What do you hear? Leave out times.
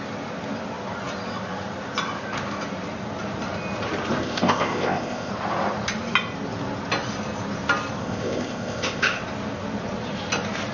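Food sizzling steadily on a steel teppanyaki griddle, with irregular sharp clinks and scrapes of metal spatulas against the griddle and plates.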